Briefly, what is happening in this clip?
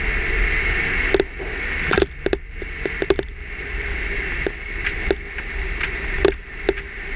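Irregular sharp taps and chattering of a camera knocking against the inside of the front windshield as a Jeep jolts slowly over a rough tunnel floor, over the steady rumble of the vehicle running.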